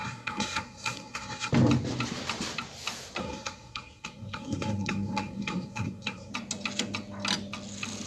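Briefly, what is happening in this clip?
Tempus Fugit Royal grandfather clock ticking steadily.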